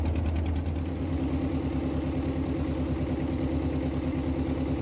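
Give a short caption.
Boat engine running steadily with a fast even beat.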